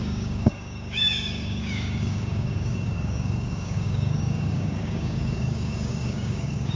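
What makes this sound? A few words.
animal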